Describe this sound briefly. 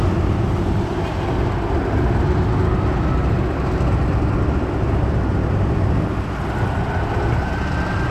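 Class M6 diesel locomotive engine running under load as it hauls the train slowly away, a steady heavy engine sound with a faint whine rising slowly in pitch.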